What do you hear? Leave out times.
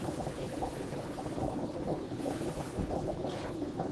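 Water heating in an aluminium pot on an electric stove: a steady low hiss with fine crackling as it comes up toward the boil.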